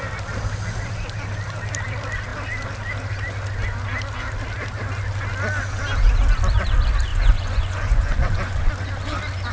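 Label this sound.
geese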